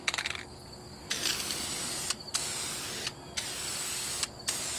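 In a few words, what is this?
spray can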